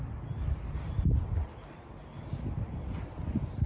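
Low, uneven rumble of wind and handling noise on a hand-held phone microphone as it is carried around the van, with one sharp thump about a second in and a couple of lighter knocks near the end.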